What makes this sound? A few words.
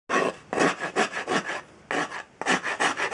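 hammer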